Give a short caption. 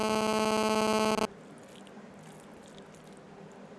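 Mobile-phone radio interference picked up by a lapel microphone.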